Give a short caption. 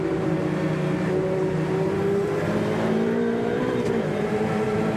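Ferrari 488 Pista's twin-turbo V8 running hard at high revs on a fast lap, its pitch easing and rising a little with throttle and corners, over steady road and tyre noise.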